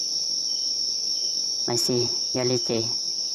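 Steady chorus of crickets, a constant high chirring. A person's voice makes short vocal sounds without clear words about two to three seconds in.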